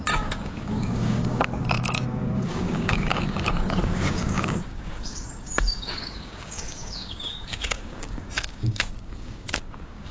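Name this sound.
pouring water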